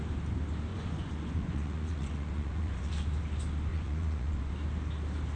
Schiemond, Rotterdam, Nederland - Tussen wal en schip
Water between the quay and a cargo ship.